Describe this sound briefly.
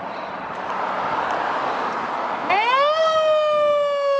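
Sirens of Palm Beach Gardens Fire Rescue trucks responding.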